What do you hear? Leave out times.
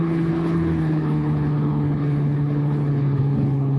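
A 1999 Polaris Trail snowmobile's two-stroke engine runs steadily under way.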